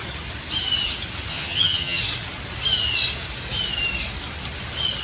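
A bird calling repeatedly: five short chirps, each falling in pitch, about one a second, over a steady low rumble.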